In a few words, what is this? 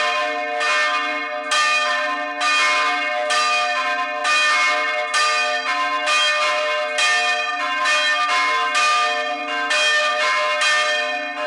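church bell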